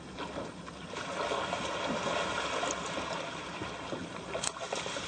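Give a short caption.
Wind and water noise aboard a small boat on open sea, rising and falling.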